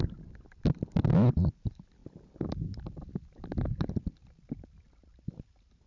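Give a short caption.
Muffled underwater sound of a camera just dipped into the sea.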